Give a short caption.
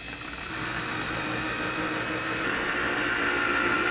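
High-speed rotary buffer with a foam pad running on its lowest setting, working cutting compound into boat paint.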